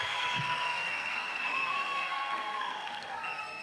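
Concert audience applauding, with several long high-pitched calls from the crowd above the clapping; it eases off a little toward the end.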